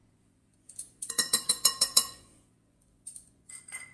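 Wire beaters of an electric hand mixer knocked against the rim of a ceramic bowl: a quick run of about eight ringing clicks about a second in, then a few softer knocks near the end.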